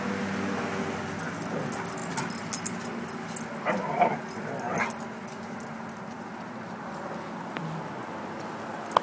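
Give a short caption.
Dogs vocalising as they play together.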